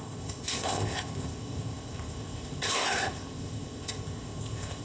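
Metal spoon stirring chopped pak choi in a metal pot: a sharp clink against the pot about a second in, then a longer scrape a little past the middle. A steady low hum runs underneath.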